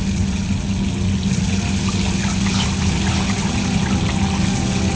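Water running from a sink tap over hands, with a steady low hum beneath.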